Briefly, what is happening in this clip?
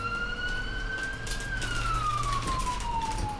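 Ambulance siren on a slow wail.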